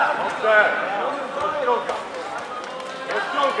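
Men's voices calling out and talking in a large sports hall, with faint background chatter.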